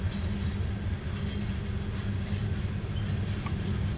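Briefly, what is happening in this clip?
CSX freight train's coal hopper cars rolling past close by: a steady rumble of steel wheels on the rails.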